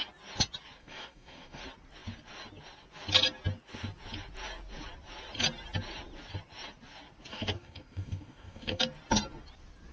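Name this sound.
hand tool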